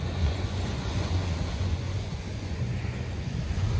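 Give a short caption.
Ocean surf washing onto a sandy beach, with wind buffeting the microphone in a steady low rumble.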